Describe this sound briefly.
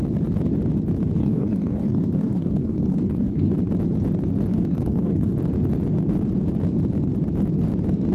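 Boeing 737 jet engines and rushing air on the takeoff roll, heard from inside the passenger cabin: a loud, steady low rumble with no change in level.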